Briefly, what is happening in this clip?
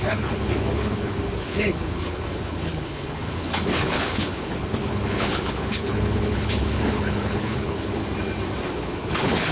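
Interior sound of a moving 1999 NovaBus RTS city bus: steady low diesel engine and drivetrain hum.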